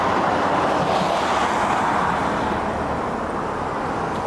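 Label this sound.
road traffic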